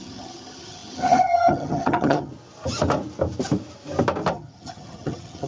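A short, high squeak about a second in, then a run of irregular knocks and clunks for about three seconds, like fittings being handled in a small cabin.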